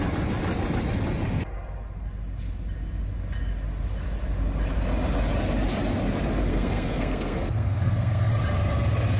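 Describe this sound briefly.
Short clips of passing diesel freight trains cut together: locomotive engines rumbling and wheels running on rail.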